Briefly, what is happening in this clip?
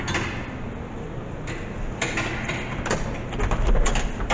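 Irregular knocks, clicks and clatter.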